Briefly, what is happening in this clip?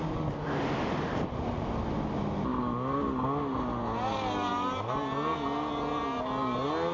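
800 cc two-stroke snowmobile engine launching hard from a standstill.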